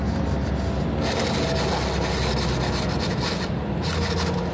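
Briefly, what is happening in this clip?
A Redcat Gen8 1/10-scale electric RC rock crawler works slowly over rocks. Its motor and gears whine, rising and falling in pitch as it climbs. Tyres scrape and grind on the rock, with scattered sharp clicks and knocks.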